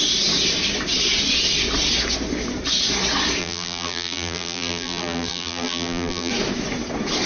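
Hand-milking of Murrah buffaloes: jets of milk squirted from the teats hiss into metal pails in quick, uneven pulses, about two a second, from two milkers working at once.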